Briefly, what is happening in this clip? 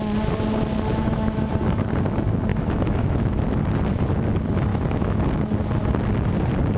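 Multirotor camera drone's motors and propellers running steadily as it flies, heard from the camera mounted on it, a constant-pitched hum mixed with wind rushing over the microphone.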